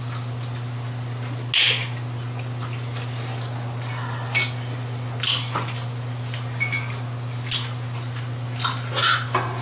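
Eating sounds at a meal table: chewing, with forks clicking against plates and a bowl, the sharpest clink about two seconds in. A steady low hum runs underneath.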